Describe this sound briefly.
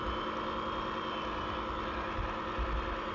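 Engine idling sound from a radio-controlled 8x8 tipper truck, steady and even, most likely from the truck's sound module.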